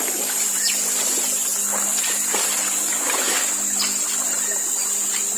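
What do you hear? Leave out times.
Water splashing and trickling in a flowing river as someone works in the current.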